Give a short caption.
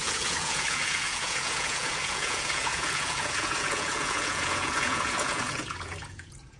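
Water from an outdoor tap pouring into a plastic basin that already holds water.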